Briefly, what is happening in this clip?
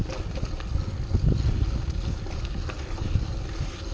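Mountain bike rolling down rocky dirt singletrack: tyre noise and the bike rattling and clattering over stones, with wind rushing over the camera microphone.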